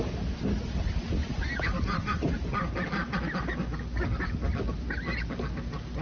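Ducklings quacking in short calls, clustered in the middle, over a steady low rumble of wind on the microphone, with a few soft knocks.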